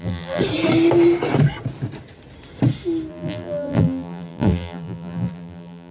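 Handling noise close to the microphone: rustling, then a run of about six sharp knocks and thumps over a few seconds, the loudest near the end.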